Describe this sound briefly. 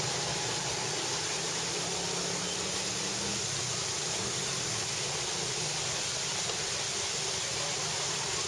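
Motorbike ridden through water covering the road: its engine running under a steady rush of spray and wind noise.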